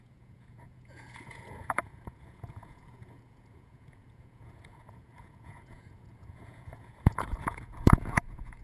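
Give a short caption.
Water lapping against a kayak's hull.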